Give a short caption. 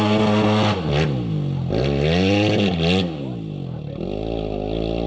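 Off-road dirt bike engine revving hard, its pitch climbing and dropping again and again as the bike is ridden through mud and water.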